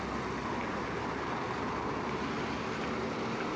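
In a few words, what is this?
fire engine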